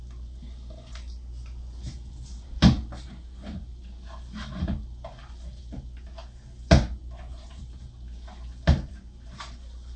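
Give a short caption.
Kitchen clatter at the counter: a few sharp knocks.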